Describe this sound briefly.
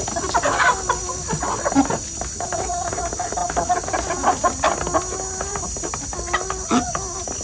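A flock of chickens, hens and roosters, clucking and calling over one another while they feed, with short clucks, a few longer wavering calls and scattered sharp taps.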